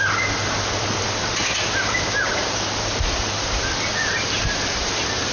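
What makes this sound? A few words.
bird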